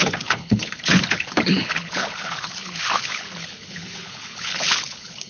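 Water splashing and sloshing at a small boat, in irregular splashes that ease off near the end.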